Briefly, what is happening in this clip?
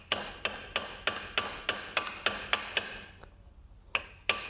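Small hammer tapping a steel needle-roller bearing cap down into the yoke of a Hardy Spicer universal joint.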